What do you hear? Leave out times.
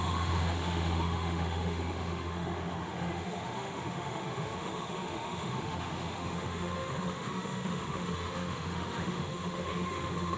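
Kubota rice combine harvester running at work: a steady low drone from its diesel engine with the rattle of its cutting and threshing gear.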